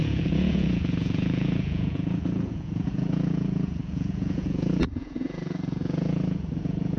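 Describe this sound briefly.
Enduro motorcycle engine running under way on a rough dirt trail.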